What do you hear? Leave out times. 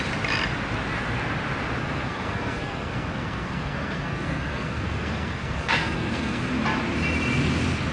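City street traffic noise: a steady rumble of passing vehicles.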